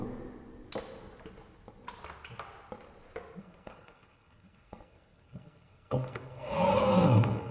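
Sparse, faint plinks and drips of water in a toilet bowl, with a voice fading out at the start and another drawn-out voice sound near the end.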